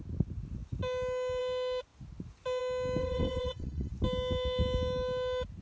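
Deeptech Vista Smart+ Pro metal detector in pinpoint mode, sounding a steady mid-pitched tone in about five separate stretches of a second or so with short gaps, as the coil passes back and forth over the target. The signal comes from a shallow piece of rusty iron pipe.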